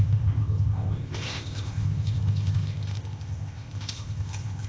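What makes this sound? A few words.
engine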